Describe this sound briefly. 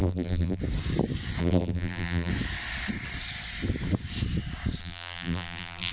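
Wind buffeting the microphone in irregular gusts.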